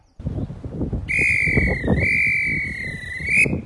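A whistle blown in one long, steady blast of about two and a half seconds that dips slightly in pitch midway and rises at the end, over wind noise on the microphone.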